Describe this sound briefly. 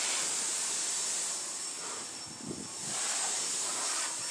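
Pressure washer spraying in a steady loud hiss, its jet striking and rinsing the rusted sheet-metal door sill and interior panels of an old car.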